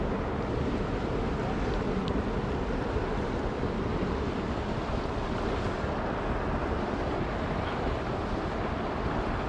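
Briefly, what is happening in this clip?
Fast-flowing river rushing over shallow rapids in a steady, unbroken wash of water noise.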